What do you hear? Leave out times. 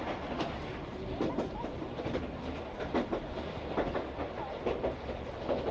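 Old-type JNR passenger coach under way, heard from inside: a steady running rumble with wheels clicking over the rail joints again and again.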